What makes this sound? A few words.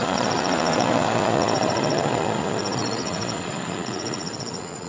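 insects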